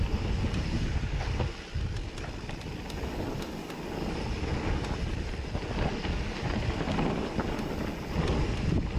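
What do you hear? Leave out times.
Wind buffeting the microphone of an action camera on a mountain bike riding down a dirt trail, with the tyres rolling over dirt and scattered knocks and rattles from bumps.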